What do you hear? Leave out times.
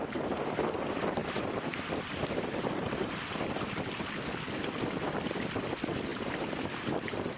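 Steady wind buffeting an action camera's microphone, with water rushing and splashing along the hulls of a Weta trimaran sailing at speed.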